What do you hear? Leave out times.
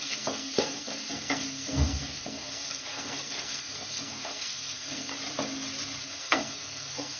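Tomato and spice masala sizzling gently in a metal kadhai while a wooden spatula stirs and scrapes the pan in irregular strokes.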